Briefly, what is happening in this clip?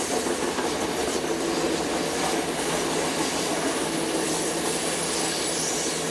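Rocky Mountaineer passenger train passing on a curve.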